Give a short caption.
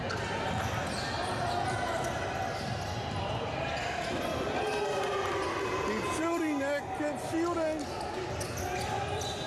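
Basketball being dribbled and bounced on a hardwood gym court during a game, mixed with players' and onlookers' voices, in an echoing hall.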